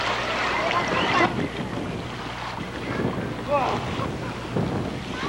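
Wind on a camcorder microphone and choppy lake water, a steady noisy hiss that drops suddenly to a quieter level about one and a half seconds in. Faint distant voices come through now and then.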